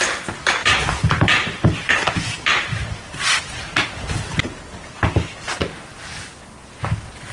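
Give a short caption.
Thin dough being rolled out with a long wooden rolling pin on a wooden board: irregular knocks and clacks of the pin against the board, with dull thumps as the pin and hands press the dough.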